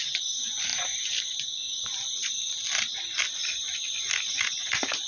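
Scattered clicks and crunching knocks of objects being handled, the loudest just before the end, over a faint, steady, high-pitched whine.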